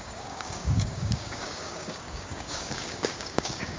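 Footsteps pushing through tall dry grass and undergrowth, with a few low thuds about half a second in and several sharp twig-like snaps near the end.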